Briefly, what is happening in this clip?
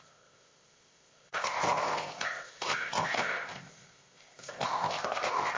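Plastic sport-stacking cups being stacked up and down at speed on a mat.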